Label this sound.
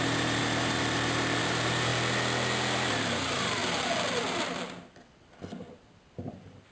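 jigsaw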